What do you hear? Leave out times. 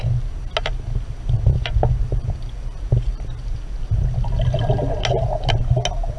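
Water moving around an underwater microphone.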